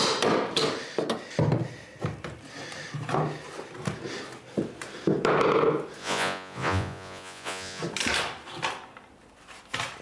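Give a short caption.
Hammer blows on old timber floorboards as they are prised up.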